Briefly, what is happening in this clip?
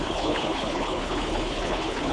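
A creek flowing, a steady rush and babble of water whose tone shifts abruptly a few times.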